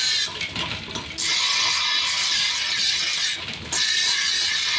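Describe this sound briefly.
Steel sword blade being ground on a spinning belt-driven grinding wheel: a loud, steady hiss of metal on the abrasive wheel.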